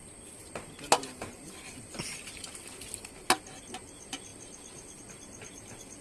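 A knife scraping the charred skin of a singed chicken in a steel bowl, with scattered small ticks and two sharp knocks, about half a second in and just before three and a half seconds in. Insects chirp steadily and faintly behind.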